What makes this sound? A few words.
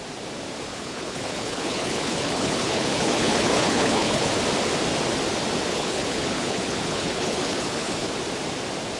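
bow wave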